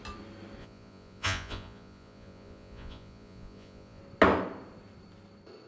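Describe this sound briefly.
Glasses knocking down on a wooden bar counter: about five separate sharp knocks and clinks.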